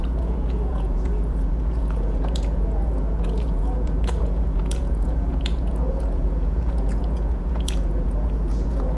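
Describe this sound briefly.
A person chewing a piece of KFC Golden Butter Cereal fried chicken close to a clip-on microphone: soft, scattered crunches and clicks from the mouth and fingers, over a steady low hum.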